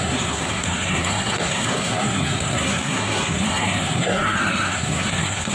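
Whole fish grilling on banana leaves on a wire rack over charcoal: a faint, steady sizzle with a few small crackles.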